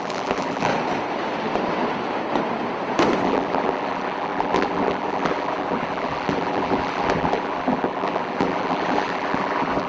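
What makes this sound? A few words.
fireworks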